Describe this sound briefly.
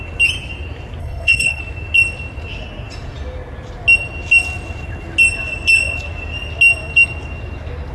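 Bell miners calling.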